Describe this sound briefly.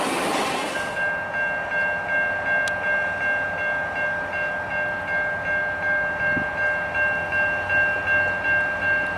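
Freight cars rolling past on the rails with steady wheel noise.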